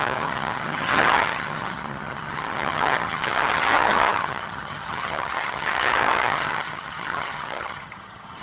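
Small waves breaking gently on a sandy beach, heard up close: a soft rush of water swells and falls back every second or two, with a quieter lull shortly before the end.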